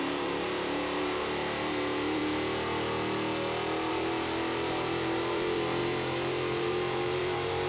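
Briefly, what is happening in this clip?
Mercedes-Benz C63 AMG's 6.2-litre 90° V8, breathing through an iPE Valvetronic exhaust, pulling under load on a chassis dyno, its note climbing slowly and steadily in pitch as the revs build through one long pull.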